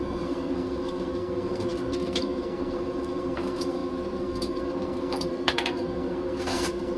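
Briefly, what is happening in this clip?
Steady hum of the space station's ventilation fans and equipment, several tones held level, with a few short clicks and rustles as small parts are handled.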